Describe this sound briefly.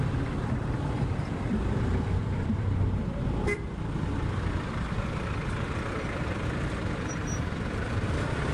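Motorcycle engine and dense street-traffic noise, a steady low rumble, with a brief vehicle horn toot.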